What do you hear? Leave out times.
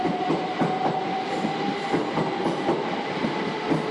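Southern electric multiple unit pulling away from the platform: its traction motor whine rises steadily in pitch as it accelerates, over steady high tones and wheels clicking over rail joints.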